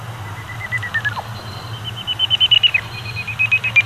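Greater horseshoe bat echolocation calls heard through a heterodyne bat detector tuned to 80 kHz. There are three runs of rapid, steady-pitched beeps as bats pass one after another, and each run drops away in pitch at its end. A low steady hum runs underneath.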